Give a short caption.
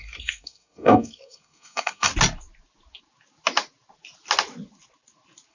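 Handling noises from gloved hands at a steel ice-cream-roll pan: a handful of separate knocks and taps.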